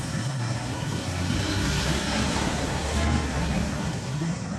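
A motor vehicle passing close by, its engine rumble and road noise swelling to a peak about two to three seconds in, then fading.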